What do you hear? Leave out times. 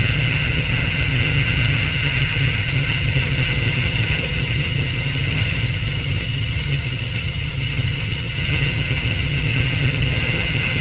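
BMW R1200GS boxer-twin engine running at a steady cruise with road and wind noise from riding.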